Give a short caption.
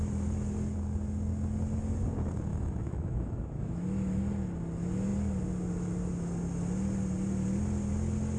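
Midwest Modified dirt-track race car's V8 engine heard from inside the car at racing speed.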